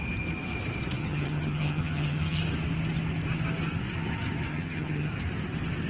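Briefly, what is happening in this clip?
Busy sci-fi town ambience: a steady, dense rumble like engines or machinery.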